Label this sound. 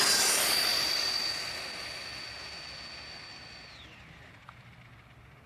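jet turbine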